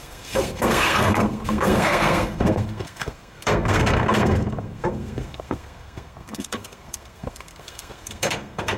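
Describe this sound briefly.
Camp-kitchen handling.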